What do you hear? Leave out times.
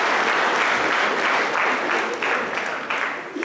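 Audience applauding, loud and steady.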